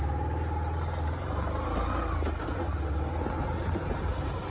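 Motorcycle engine running steadily with a low hum, just started and moving off on a wet road.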